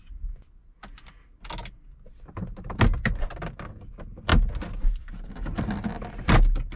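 Plastic radio surround trim being prised off a Smart Fortwo 451 dashboard: plastic scraping and rubbing, with several sharp clicks as its retaining clips let go, the loudest about four and a half and six and a half seconds in.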